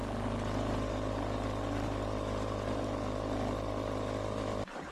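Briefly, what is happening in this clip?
A motor engine running at a steady speed.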